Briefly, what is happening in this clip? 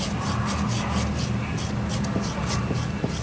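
Small plastic squeegee scraping chalk paste across a silk-screen stencil on a wooden board.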